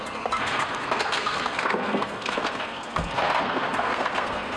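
Large building fire crackling loudly, with a dense, irregular stream of sharp pops and cracks.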